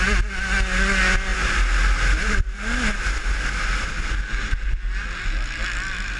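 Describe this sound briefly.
Husqvarna TC125 two-stroke motocross bike's engine revving up and down hard as it is ridden around a dirt track, heard close from an onboard camera, with a steady low wind rumble on the microphone.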